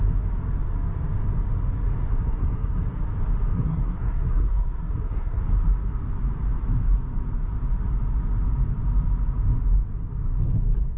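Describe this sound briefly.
Car driving along a highway: a steady low rumble of engine and tyres.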